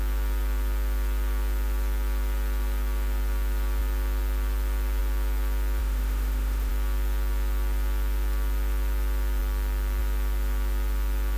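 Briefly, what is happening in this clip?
Steady electrical mains hum with a faint hiss over it.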